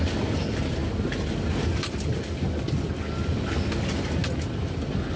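Vehicle engine and road rumble heard from inside the cab while driving slowly over a rutted, muddy dirt track, with several short sharp knocks along the way.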